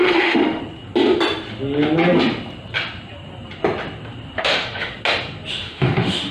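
Metal spoons and forks clinking and scraping on plates during a meal, several sharp clinks in quick succession, with short bits of talking in between.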